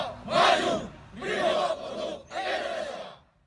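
A squad of uniformed police officers shouting together in unison: four loud shouted phrases with short breaks between them.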